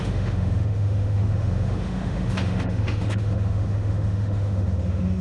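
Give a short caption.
Jeep Wrangler engine running steadily at low revs as it crawls over rocks, with occasional sharp clicks and knocks along the way.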